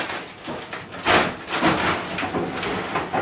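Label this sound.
plastic bag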